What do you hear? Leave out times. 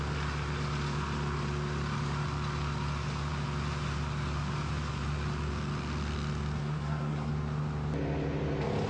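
A Bandit wood chipper chipping wood together with a Kubota mini excavator's diesel engine, a loud steady engine drone.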